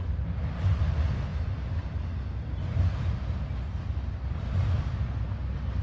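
Double-stack intermodal freight train's cars rolling past at track speed, a steady rumble of wheels on rail that swells every couple of seconds as the cars cross the diamond.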